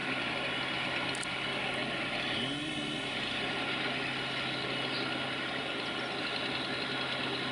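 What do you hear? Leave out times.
A CFR 060-DA (LDE2100) diesel-electric locomotive's Sulzer diesel engine running with a steady drone as it hauls a train of tank wagons at low speed.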